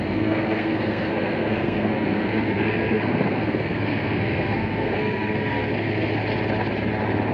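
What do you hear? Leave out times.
Helicopter hovering with an underslung load, a steady, even drone.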